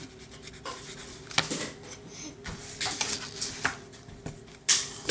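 Fingers rubbing and brushing over the paper page of a colouring book right against the microphone, in several short scratchy strokes, with the loudest and longest rustle near the end.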